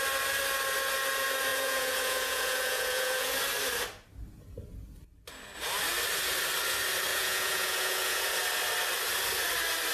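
Cordless drill running steadily into a wooden board in two long runs. It stops for about a second and a half around three and a half seconds in, then spins back up.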